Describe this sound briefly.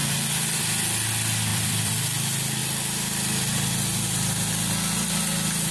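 Walk-behind lawn mower engine running steadily while cutting grass.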